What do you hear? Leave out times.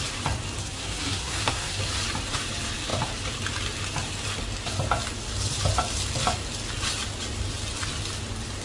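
Fried instant noodles sizzling in a wok while a spatula stirs and tosses them, with frequent short scrapes and taps against the pan.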